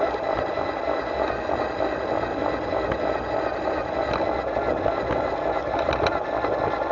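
Garden-railway model locomotive running along its track, heard from a camera mounted on the loco: a steady rattling rumble of wheels and running gear on the rails, with a couple of faint clicks.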